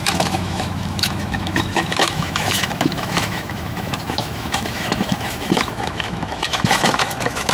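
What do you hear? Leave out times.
A small cardboard gauge box being opened by hand: its flaps are bent back and the cardboard scrapes and clicks as a gauge is lifted out of the packaging, with short bursts of rustling.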